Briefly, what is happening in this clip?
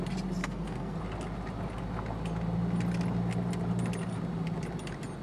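A four-wheel-drive vehicle's engine running under load as it crawls over a rocky trail, heard from inside the cab, with constant rattling and jingling of loose items as it jolts.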